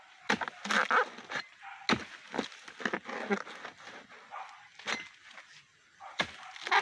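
Pole-mounted harvesting chisel chopping into the fibrous frond and bunch stalks of an oil palm: sharp cracking strikes every second or two, with rustling and splintering of the stalks between them.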